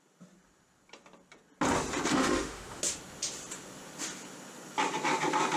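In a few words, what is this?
circular saw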